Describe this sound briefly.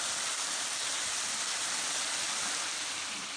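Small waterfall spraying and splashing onto rock, a steady hiss of falling water.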